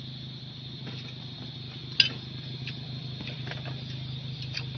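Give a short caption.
A steady low hum runs under a constant high-pitched insect drone, with scattered small clicks and taps from hands handling food on banana leaves.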